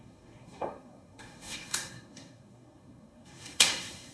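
Small knife working a garlic clove over a glass plate: a few sharp clicks of the blade on the glass, the loudest near the end, with faint scraping between them.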